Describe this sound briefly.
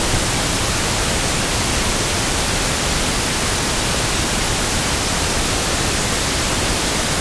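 Steady, even hiss with no change in level and no other sound in it.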